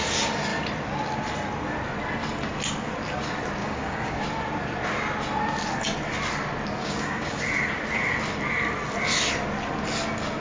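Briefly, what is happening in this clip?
Close-up eating sounds: wet chewing and squishing as fingers mix rice and curry on a steel plate, with several sharp clicks here and there.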